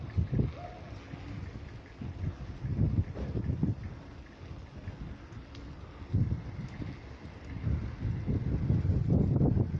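Wind buffeting the microphone on a moving bicycle, coming in irregular low gusts that grow stronger in the second half.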